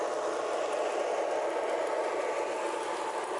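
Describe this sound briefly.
Lionel LionChief GE ET44 Tier 4 O-gauge diesel locomotive and its intermodal well cars running past on FasterTrack: a steady rolling rattle of the wheels on the track, mixed with the locomotive's diesel engine sound from its onboard speaker. It grows a little louder as the train draws near.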